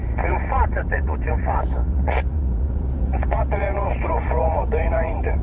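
People talking over the steady low drone of an SUV's engine and running gear, heard from inside the cabin while driving.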